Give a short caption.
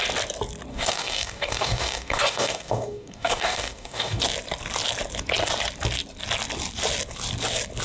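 Hands mixing a crumbly flour and mashed-potato dough in a glass bowl, with soft crunching and rubbing.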